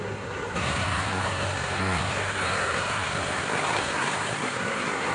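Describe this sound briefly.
Ford compact tractor's engine running steadily.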